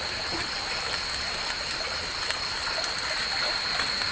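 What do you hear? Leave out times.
Night forest ambience: a steady high insect drone over an even hiss, with scattered small crackles.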